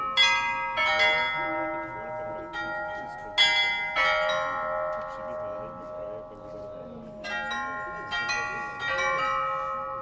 The astronomical clock in Olomouc is unique in its design -though it is originally Renaissance, the external part has been completely rebuilt after the WWII in order to celebrate communist ideology. Today a weird open-air memento of how lovely a killing beast can appear to those, who know nothing.
wwwOsoundzooOcz